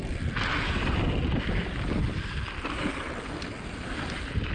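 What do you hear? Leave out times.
Wind buffeting an action camera's microphone as a mountain bike descends a dirt trail at speed, with knobby tyres rolling on packed dirt and the bike rattling. The noise swells and fades, with several brief dips.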